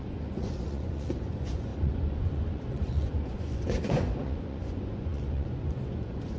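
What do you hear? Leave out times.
A few light clicks.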